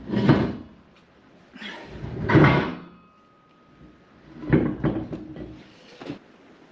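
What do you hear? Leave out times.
Heavy swage block clanking and scraping against its steel angle-iron stand as it is shifted and stood upright: a handful of separate metal knocks and scrapes.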